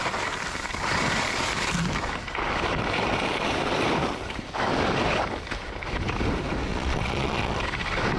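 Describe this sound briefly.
Wind buffeting the microphone of a moving camera, mixed with skis hissing and scraping over packed, chopped-up snow on a downhill run. The rush is steady, with a few brief lulls.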